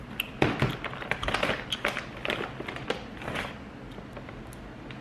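Handling noise close to the microphone: a quick run of taps, clicks and knocks with a few dull thuds, starting about half a second in and dying away near the end.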